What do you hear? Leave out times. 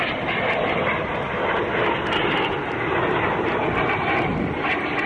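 Aero L-39 Albatros jet trainers' turbofan engines rushing loudly and steadily on a low display pass.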